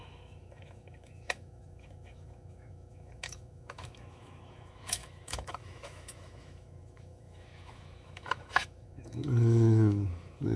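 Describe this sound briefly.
Scattered light clicks and taps of hands working the shell off a Lionel 2046W whistling tender and handling its screws.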